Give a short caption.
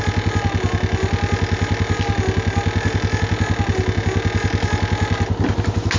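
An ATV engine idles steadily with an even low pulse.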